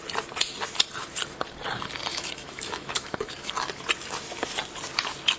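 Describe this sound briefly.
Close-miked wet mouth sounds of eating beef bone marrow from the bone: sucking and chewing, a dense run of short smacks and clicks.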